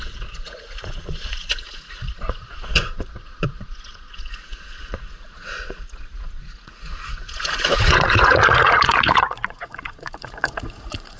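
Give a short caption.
Water sloshing, gurgling and splashing around a diver entering the sea and finning face-down over a reef, heard partly underwater.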